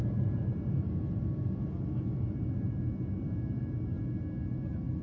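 Steady cabin noise of a jet airliner in flight, heard beside the wing-mounted turbofan engine: a low, even rumble of engine and rushing air, with faint thin whining tones over it.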